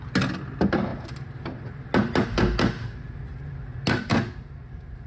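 Cast aluminium AB60 valve body parts and a hand tool knocking and clinking as they are handled on a metal bench. A few single knocks, a quick run of four about two seconds in, and two more near the end.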